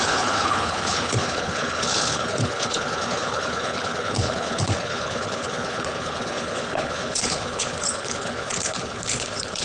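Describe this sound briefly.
Car engines and tyres running as vehicles pull up.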